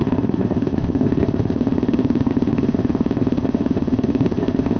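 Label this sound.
mini bike engine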